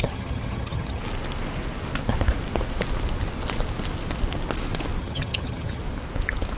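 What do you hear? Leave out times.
Bonfire crackling, with irregular sharp pops and snaps.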